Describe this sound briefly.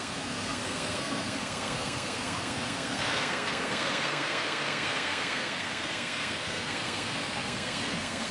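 Plastic film printing machine running in a workshop: a steady, loud mechanical noise.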